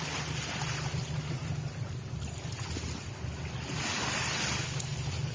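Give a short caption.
Wind buffeting the microphone and sea water washing around a small boat, over a steady low rumble; the hissing washes swell and fade several times.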